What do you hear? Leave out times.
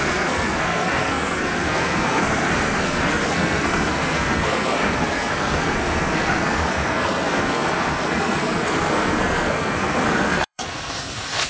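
Hurricane wind and rain blowing steadily and hard, with wind noise on the microphone.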